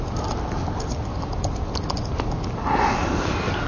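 Laptop keyboard being typed on: a run of quick, light key clicks. A brief soft rushing noise comes about three seconds in.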